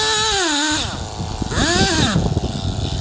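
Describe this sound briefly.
Gas chainsaw cutting into a maple trunk near its base, its engine pitch rising and falling again and again as it bogs down in the cut and revs back up, with brief pauses.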